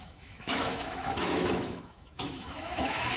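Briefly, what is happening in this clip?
Semi-electric hand pallet truck being driven and turned in short bursts: its 48 V brushless drive motor and PU drive wheel running.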